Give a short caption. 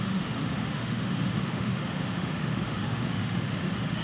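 Steady low hum and hiss of background room tone, with no distinct sounds.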